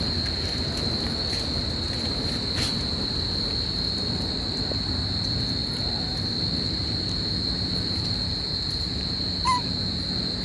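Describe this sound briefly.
Steady high-pitched drone of night insects, a cricket-like chorus holding one tone, over a low background rumble.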